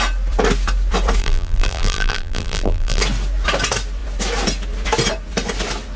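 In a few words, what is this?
clatter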